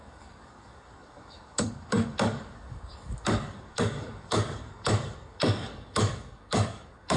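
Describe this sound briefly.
Hammer blows.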